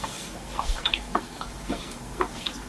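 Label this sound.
chewing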